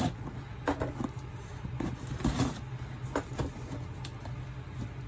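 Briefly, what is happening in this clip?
Cardboard shipping box being pulled open along its cut packing tape: a few sharp cracks and knocks with lighter crackling of tape and cardboard, over a steady low hum.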